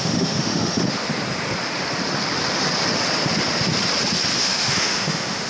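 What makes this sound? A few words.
surf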